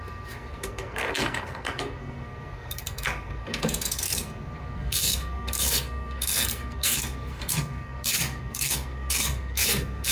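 A 10 mm ratchet wrench backing out a long cover screw, rasping on each back-swing. It starts with a few scattered scrapes, then about four and a half seconds in settles into a steady rhythm of about two strokes a second.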